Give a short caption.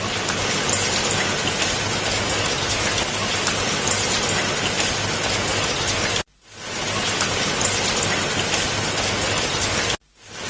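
Steady hiss of heavy rain with fine pattering ticks.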